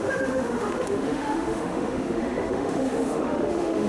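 Steady background hubbub: indistinct distant voices over constant room noise.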